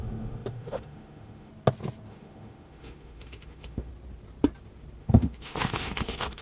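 A few soft clicks and taps from handling a small notebook, then crinkling and rustling of a sheet of bookbinding reinforcement material being unrolled, from about five seconds in.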